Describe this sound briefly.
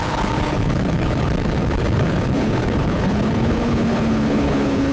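Triumph Daytona 675's inline-three engine running hard on track, its pitch climbing and falling with the throttle and gear changes.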